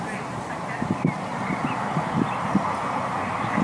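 A horse's hooves thudding on turf as it goes round a show-jumping course: a few irregular thuds, the loudest just over a second in.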